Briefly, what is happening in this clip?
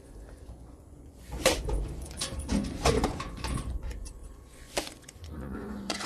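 Steel shovel scraping and clanking in a metal wheelbarrow as wet cement mortar is scooped out, in a string of irregular scrapes and knocks.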